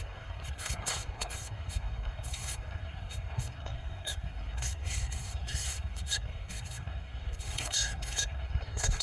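Scattered light clinks and scrapes at an irregular pace, over a steady low rumble. They come thicker and louder near the end, with a sharp knock just before a brief cut in the sound.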